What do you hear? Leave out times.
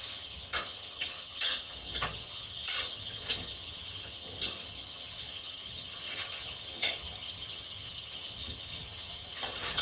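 Kitchen handling sounds: a metal utensil clinking and tapping against dishes and a bowl.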